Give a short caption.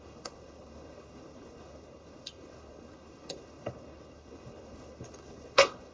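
A girl tasting a jelly candy: a few small sharp clicks.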